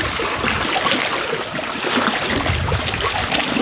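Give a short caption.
Shallow seawater trickling and lapping among shoreline rocks: a steady, crackly wash with a few brief low rumbles.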